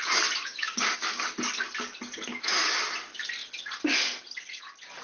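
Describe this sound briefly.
Water splashing in a bathtub as a wet cat is washed by hand, with scattered sloshes.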